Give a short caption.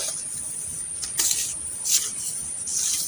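Crickets trilling in a steady, high, even tone.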